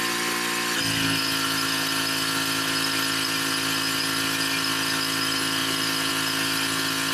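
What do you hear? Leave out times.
Pressure washer running steadily, driving a rotary surface cleaner over wet pavers: a constant machine whine under a hiss of spraying water.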